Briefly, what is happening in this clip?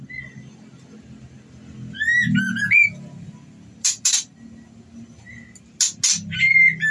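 White-rumped shama (murai batu) calling, billed as a female in breeding condition calling a male: bouts of sharp, clicking chips alternating with short, quick runs of whistled notes, several times over. It is a call that keepers play to rouse a male shama into breeding mood.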